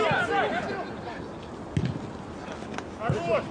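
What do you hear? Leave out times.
Footballers' shouts across an open pitch, with several sharp ball kicks.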